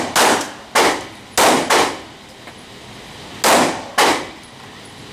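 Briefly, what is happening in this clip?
Ruger LCP .380 pocket pistol fired repeatedly in an indoor range, each shot a sharp bang with a ringing echo, some in quick pairs.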